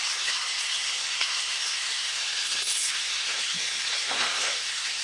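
Vegetable stir-fry sizzling steadily in a hot skillet as a maple-syrup sauce is poured in and the pan is stirred with a wooden spoon. A short clink about two and a half seconds in.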